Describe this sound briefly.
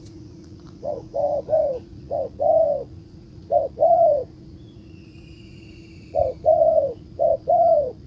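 Spotted doves cooing.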